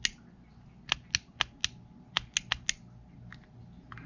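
JDI aftermarket push-to-start button being pressed over and over, giving about a dozen sharp little clicks, some in quick pairs and short runs.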